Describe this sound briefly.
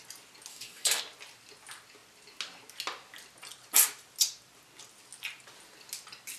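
Close-miked mukbang eating sounds: wet lip smacks and chewing as crab leg meat is eaten, in scattered short clicks.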